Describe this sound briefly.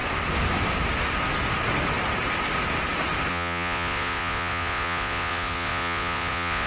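Heavy tropical downpour with strong gusting wind: a loud, steady rushing of rain and wind, with a thin steady whine underneath.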